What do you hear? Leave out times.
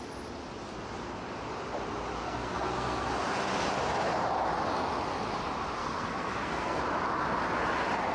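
Cars passing one after another on a wet road, each a swell of tyre hiss that rises and fades as it goes by, about five in all.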